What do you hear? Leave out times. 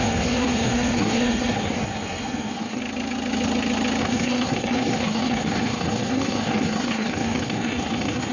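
Mitsubishi L300 pickup's diesel engine idling steadily.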